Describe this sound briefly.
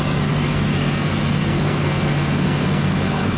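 A diesel engine running steadily at an even speed throughout.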